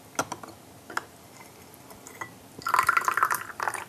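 Brewed tea trickling and dripping from a leaf infuser lifted out of a glass brewer, loudest for about a second near the end, after a few light clicks of the infuser against the glass.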